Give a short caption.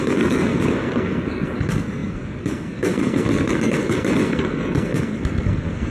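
Aerial fireworks display: shells bursting with sharp bangs over a continuous crackle.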